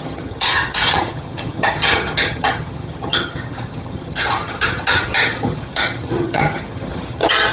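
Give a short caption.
Irregular clicks and light knocks of metal parts being handled and fitted against a desk's steel frame during assembly.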